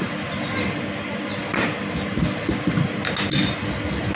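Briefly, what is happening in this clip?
Wooden rolling pin rolling out paratha dough on a hard countertop: irregular light knocks and taps as the pin rolls, bumps and is set down, over a steady background hum.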